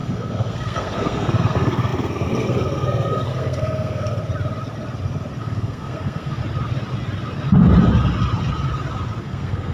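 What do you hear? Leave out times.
Steady low background rumble with a faint, even high-pitched tone.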